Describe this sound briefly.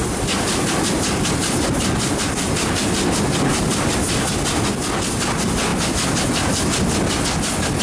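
Steam locomotive 621, a 4-6-2, working hard up a steep 1-in-45 grade: a loud, steady stream of rapid exhaust beats from the stack.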